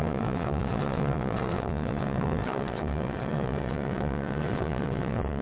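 Storm at sea heard from inside a ship's bridge: a steady roar of wind and spray lashing the windows, with a low thump about once a second and scattered sharp knocks, one louder crack near the middle.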